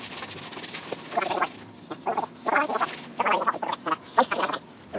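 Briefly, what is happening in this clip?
Gloved hands mixing damp refractory mix of sand, perlite, cement and bentonite clay in a plastic mixing tub, with irregular scraping and gritty crunching as water is worked in to hydrate the clay.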